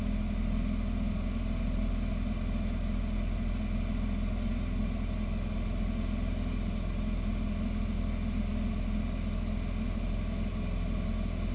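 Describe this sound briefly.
Robin DR400 light aircraft's piston engine and propeller at takeoff power, heard from inside the cockpit through the takeoff roll and climb-out.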